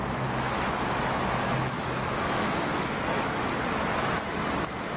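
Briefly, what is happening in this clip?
Vehicle engine running.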